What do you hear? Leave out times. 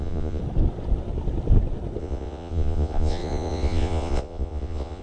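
Wind buffeting the microphone over sea water lapping around a wading angler, with a few sharp clicks from handling the rod and tackle.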